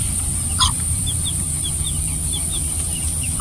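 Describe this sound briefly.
Two-day-old chicks peeping softly in short chirps while they feed, with their mother hen clucking.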